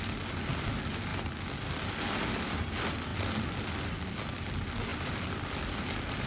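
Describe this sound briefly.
Heavy rain hitting a car's windshield and roof, heard from inside the cabin, over steady road and tyre noise at highway speed.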